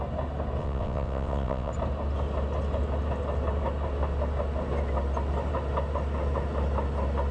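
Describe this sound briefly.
Shantui crawler bulldozer's heavy diesel engine running steadily with a rapid knocking clatter.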